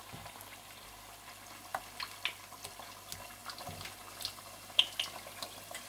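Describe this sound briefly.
Battered chicken pieces deep-frying in hot oil, a sizzling hiss with scattered crackles and pops.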